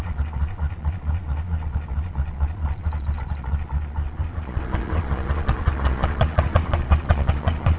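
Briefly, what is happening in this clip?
Lanz Bulldog tractor's single-cylinder two-stroke hot-bulb engine running with a steady, rapid thumping.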